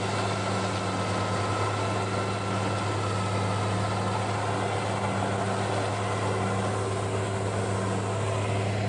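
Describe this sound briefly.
4x4 tractor's engine running steadily under load while driving a side-mounted rotary mower through tall grass, a constant low drone with no changes in pitch.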